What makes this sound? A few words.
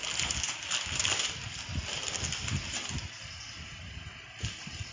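packaging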